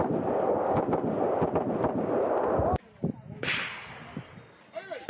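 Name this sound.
gunfire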